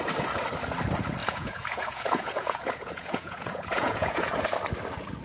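Several dogs paddling and splashing through shallow water, a steady run of small splashes and sloshing.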